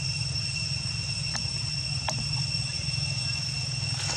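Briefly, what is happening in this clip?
Steady, high-pitched insect drone holding one constant pitch, over a low steady hum.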